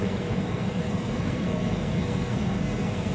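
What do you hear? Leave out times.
Jet airliner cabin noise in flight: a steady, even hum of engines and airflow heard from inside the cabin, with a faint steady whine over it.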